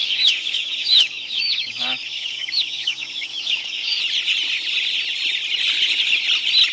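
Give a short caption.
A flock of young chicks peeping continuously, a dense chorus of overlapping high-pitched chirps.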